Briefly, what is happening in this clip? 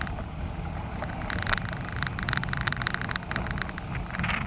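Riding noise on a bicycle-mounted camera: a steady wind rumble on the microphone, with the bike rattling and ticking over the paving and passing road traffic.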